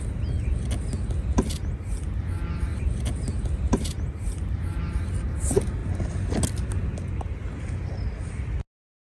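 Outdoor background noise: a steady low rumble with a few sharp clicks scattered through it, cutting off abruptly near the end.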